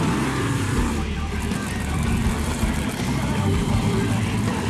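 Monster truck engine running and revving, its pitch rising and falling once about half a second in.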